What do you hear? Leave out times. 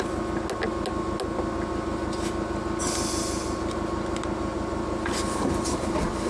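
Car idling or creeping at walking pace, its engine giving a steady low hum.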